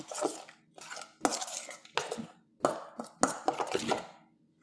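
Metal spoon stirring a thick yogurt-and-spice marinade in a stainless steel bowl, scraping and clinking against the bowl in about six separate strokes. The stirring stops about a second before the end.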